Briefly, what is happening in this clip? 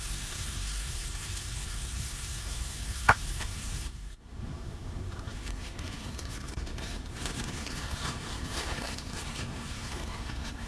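Shawarma wrap sizzling as it toasts on a hot ribbed grill pan.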